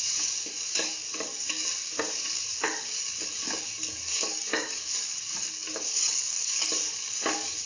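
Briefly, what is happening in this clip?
Onion pieces sizzling as they sauté in hot oil in a steel pan. A spatula scrapes and taps against the pan again and again as they are stirred.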